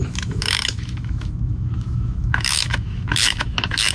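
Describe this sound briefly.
Hand ratchet clicking as it runs down the strut mount top nut on a Civic Type R front strut assembly being rebuilt with a new spring.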